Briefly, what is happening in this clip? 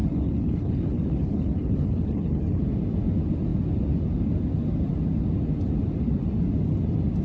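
Airbus A321 cabin noise at a window seat in climb: a steady, low rumble of the engines and airflow that stays even throughout.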